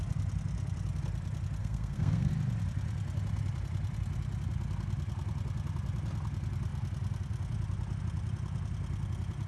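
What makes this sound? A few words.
vehicle engine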